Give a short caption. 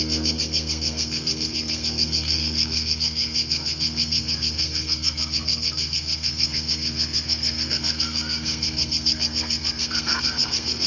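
A steady insect chorus.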